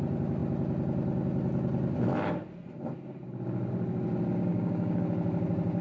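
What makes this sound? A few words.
car exhaust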